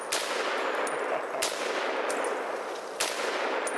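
Three shots from a Springfield M1A semi-automatic rifle in .308 (7.62×51), spaced about a second and a half apart, each echoing off the surrounding hills. Metallic clangs come from hits on steel targets.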